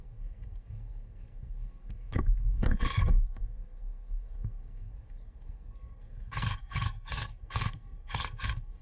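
An airsoft rifle firing semi-automatic, about seven short sharp shots roughly half a second apart in the last three seconds. Before that, a few loud knocks with a deep thud, like the gun being handled against the camera.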